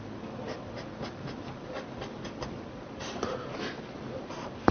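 Marker pen scratching on paper in short, faint strokes as a diagram is drawn, with a single sharp tap near the end.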